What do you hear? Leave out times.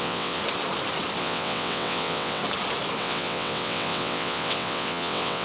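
Heavy rain falling steadily, with a few sharper drop ticks standing out here and there.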